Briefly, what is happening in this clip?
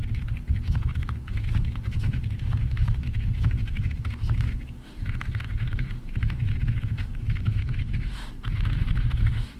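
Continuous typing on a mechanical keyboard with stock Akko Penguin silent tactile switches: faint, muffled key presses.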